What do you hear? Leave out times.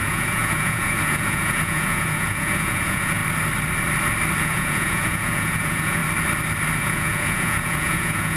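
Homebuilt light aircraft's engine and propeller running at a steady, unchanging drone in cruise flight.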